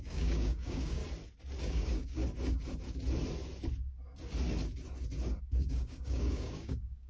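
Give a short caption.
Small microfiber paint roller rubbing back and forth over wet paint on a panel door, in repeated strokes with a few short pauses. In between, a paint brush is stroked along the door's panels.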